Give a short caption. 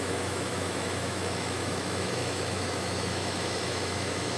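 TCL window-type air conditioner's compressor running with a steady hum. It was started by jumping the thermostat's two terminals together, a bypass test pointing to the thermostat as the reason the compressor would not run.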